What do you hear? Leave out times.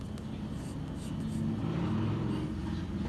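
Graphite pencil scratching and drawing lines on sketchbook paper.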